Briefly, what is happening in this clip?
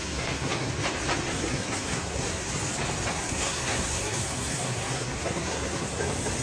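Freight cars rolling past close by: a steady, loud rumble of steel wheels on rail.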